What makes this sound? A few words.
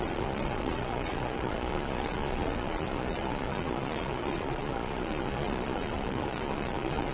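pencil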